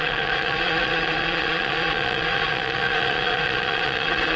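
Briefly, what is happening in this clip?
Novarossi .57 nitro engine of an RC helicopter running up on the ground with the rotor spinning.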